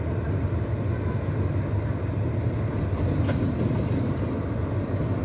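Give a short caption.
Diesel-electric locomotive drawing a train slowly along the platform towards and past.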